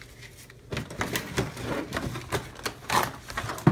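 Plastic packaging of a Pokémon card collection box crinkling and clicking as it is pulled open by hand, in irregular sharp clicks and rustles.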